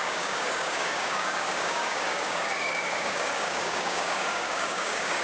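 Steady rush of running water mixed with the constant din of an indoor waterpark, with faint distant voices and shouts over it.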